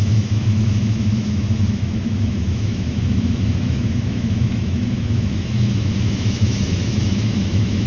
Vyzuoneles, Lithuania, wind on wires
Windy day, low hum of high voltage wires
Utenos apskritis, Lietuva, 3 May 2022